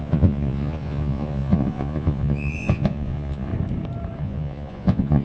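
Aerial fireworks shells bursting in quick succession, a run of booms and crackles, with a cluster of louder bangs about four and a half seconds in.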